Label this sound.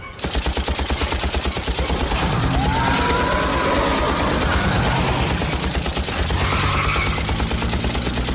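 gunfire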